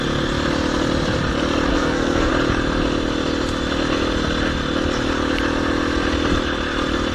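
KTM 350 EXC-F single-cylinder four-stroke enduro motorcycle engine running steadily, its pitch holding fairly even as the bike is ridden along a grassy dirt lane.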